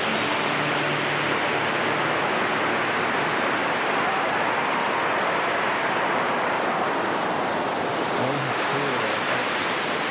Radio noise and static
I've scanned the radio frequencies with an old radio and recorded with my Tascam DR-05 via the headphone jack. You can hear some weird looping patterns and sound fragments from random radio stations.
buzz, random